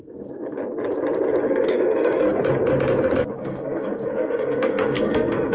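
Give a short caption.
Glass marbles clicking and clattering.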